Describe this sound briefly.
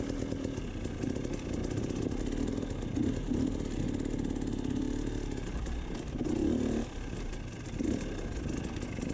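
Dirt bike engine running under throttle on a trail ride, its pitch rising and falling as the rider works the throttle.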